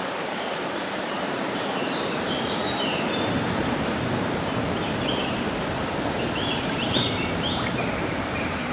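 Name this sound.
bird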